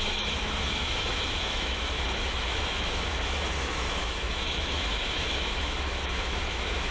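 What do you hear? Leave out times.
Motorcycle engine running at road speed under heavy wind rumble on the microphone.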